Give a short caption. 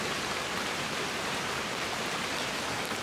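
Steady rain falling on forest foliage: an even hiss with faint ticks of single drops through it.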